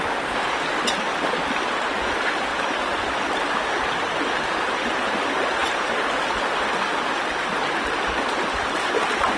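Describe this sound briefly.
Steady rush of water from a flowing jungle stream.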